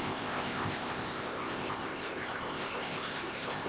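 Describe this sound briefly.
Heavy hailstorm: hail and rain pelting down hard onto a street, a dense, steady hiss that never lets up.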